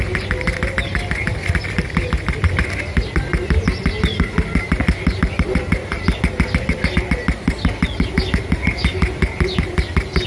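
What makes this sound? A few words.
pencil tapping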